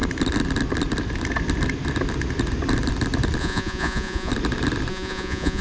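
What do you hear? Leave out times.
Wind buffeting the microphone and wheel rumble on asphalt during a ride along a city cycle path, with frequent short clatters as the wheels jolt over bumps.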